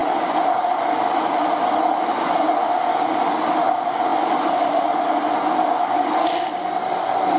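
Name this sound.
hand blender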